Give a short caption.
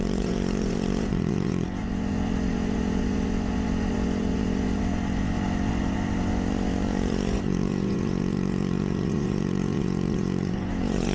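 Honda Monkey 125's single-cylinder engine under way, its pitch rising several times as it accelerates and dropping suddenly at each gear change, with stretches where it falls away as the bike slows.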